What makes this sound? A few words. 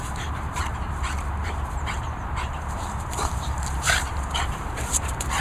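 dog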